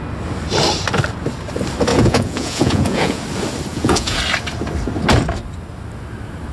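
Car door clicking and thumping: a run of handle and lock clicks and knocks against a locked car door, ending in one heavy thump about five seconds in.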